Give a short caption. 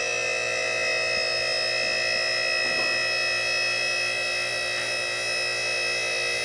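QuickJack BL-5000SLX power unit's electric motor and hydraulic pump running steadily, a continuous whine, as it pumps fluid to the lift frames and raises the car.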